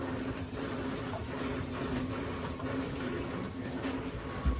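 Shower running steadily into a tub, with a faint steady low hum underneath: water being run through freshly turned-on lines to flush the air out, the flow picking up as the air clears.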